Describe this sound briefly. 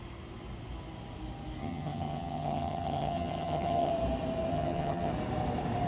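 Aichi Loop Railway electric train arriving at the platform and braking.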